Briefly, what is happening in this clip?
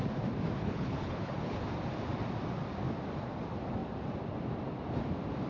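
Steady road and wind noise of a car driving at highway speed.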